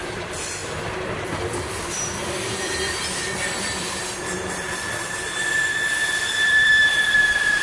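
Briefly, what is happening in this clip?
CSX freight train of open-top hopper cars rolling past, its steel wheels squealing against the rails on the curved track over a steady rumble.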